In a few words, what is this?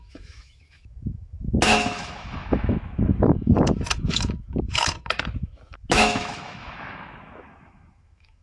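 rifle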